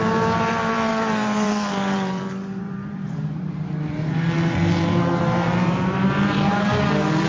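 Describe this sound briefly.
Several dirt-track race cars running hard in a pack, their engines rising and falling in pitch as they power through the turns and pass.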